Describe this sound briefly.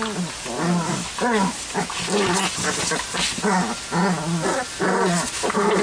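Puppies growling at each other as they play-fight, a quick string of short growls, one after another.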